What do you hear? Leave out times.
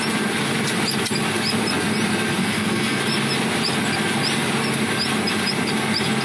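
John Deere 3520 sugar cane harvester running steadily under load while cutting cane, heard from its cab: a constant engine and machinery drone with many small ticks scattered over it.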